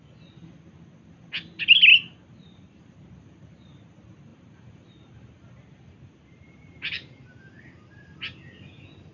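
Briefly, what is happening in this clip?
Sooty-headed bulbuls calling.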